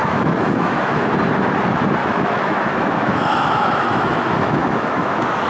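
An evening breeze buffeting the microphone over a steady hum of distant freeway traffic.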